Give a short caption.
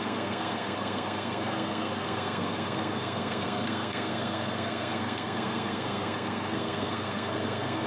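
Metal lathe started up, running with a steady gear whine.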